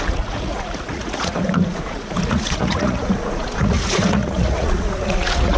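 Double-bladed kayak paddle dipping and splashing into the water with regular strokes, a splash every second or so. Wind rumbles on the microphone underneath.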